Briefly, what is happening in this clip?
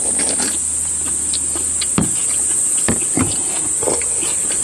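A steady high-pitched drone of summer insects, with close eating sounds over it: a sip of soup, chewing, and short clicks of chopsticks and spoons against metal bowls.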